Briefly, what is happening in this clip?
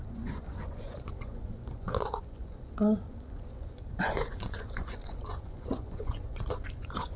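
Close-up chewing and biting of crispy garlic fried chicken and rice, with many short, sharp crunches.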